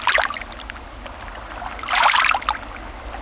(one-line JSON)
{"title": "Newton Stewart, UK - Portyerrock Bay, near Isle of Whithorn, 24 August 2021", "date": "2021-08-24 14:00:00", "description": "It was a very sunny and warm day when I recorded this, and I actually got sunburn from sitting out for too long. This section of coast is very sheltered, and there isn't much of a beach so the waves, such as they are, just lap against the shore. It's very peaceful, and traffic using the road in this area is minimal. The area is surrounded by farm land, and towards the end of the track you can hear a sort of breathing and rustling sound from the left side. This is a cow that had wandered over to say hello, and started eating the grass nearby. Recorded 24 August 2021, using the Sony PCM D100 and Audio Technica AT8022 stereo microphone.", "latitude": "54.72", "longitude": "-4.36", "altitude": "8", "timezone": "Europe/London"}